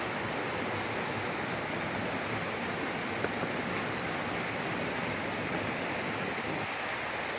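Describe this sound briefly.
Mountain stream rushing steadily over rocks.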